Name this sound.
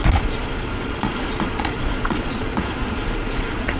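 computer keyboard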